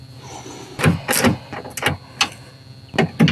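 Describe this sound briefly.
A replacement car speaker being pressed and fitted into a pickup truck's door.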